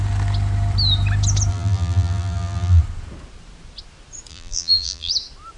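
Birds chirping in short, quick calls over a steady low hum. The hum cuts off about three seconds in, leaving only the chirps.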